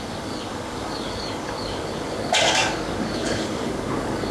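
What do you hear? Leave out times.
Farmyard chickens: a rooster crowing in the background.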